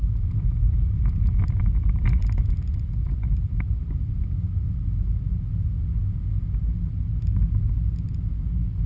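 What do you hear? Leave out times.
Car engine idling, heard from inside the cabin.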